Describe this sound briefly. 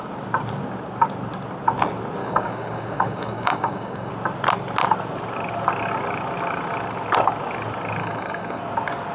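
Bicycle and its mounted camera rattling over a paved path.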